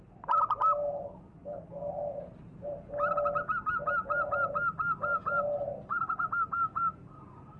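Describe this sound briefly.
Zebra doves (perkutut) cooing.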